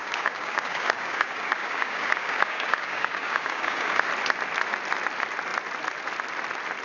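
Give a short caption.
Audience applauding.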